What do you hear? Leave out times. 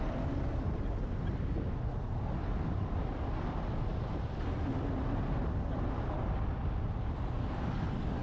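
Car driving, with a steady rumble of engine and road noise and heavy wind buffeting the microphone.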